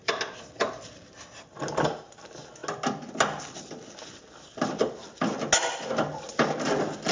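Steel combination wrench clinking on a 12 mm suspension bolt as it is backed off and the sway bar bushing bracket is worked free: a string of light, irregular metal clicks and knocks. Near the end a sharp metallic clink rings briefly.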